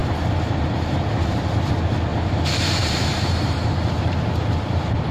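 Steady low rumble of a truck engine running, heard inside the cab. About three seconds in, a plastic bag crinkles and rustles for a second or two.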